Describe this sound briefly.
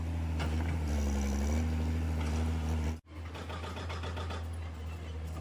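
Tata Hitachi EX110 excavator's diesel engine running steadily as the machine digs.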